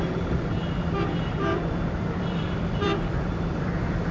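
Diesel locomotive horn giving several short toots over a steady low diesel engine drone.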